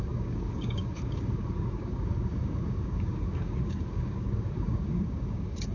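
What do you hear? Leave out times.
Steady low rumble of a car cabin with the car running.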